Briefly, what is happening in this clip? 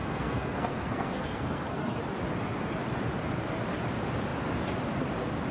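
Steady city street traffic: a constant low rumble of motor vehicles passing on the road.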